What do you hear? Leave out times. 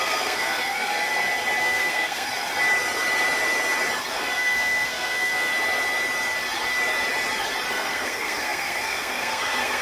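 Hand-held hair dryer running on its low setting: a steady rush of blown air with a thin high whine from the motor.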